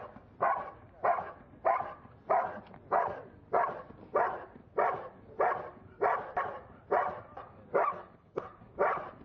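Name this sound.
dog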